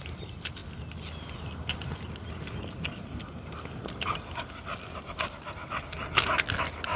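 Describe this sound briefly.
XL American bully dog panting steadily.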